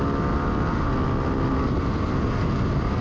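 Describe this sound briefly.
Honda XR250 Tornado's single-cylinder four-stroke engine at racing pace, recorded on board; its pitch climbs under acceleration and drops back several times as it is worked through the gears and corners.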